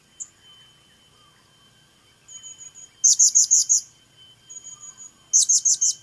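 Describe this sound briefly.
Insects trilling in a fast pulsing rhythm.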